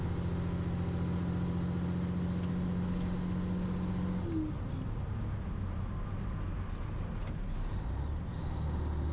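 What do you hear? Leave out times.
Steady low diesel drone of a 1984 Peterbilt 362 cabover, heard from inside the cab while it drives down the highway.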